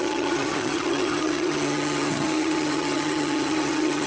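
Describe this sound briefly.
Benchtop thickness planer switched on.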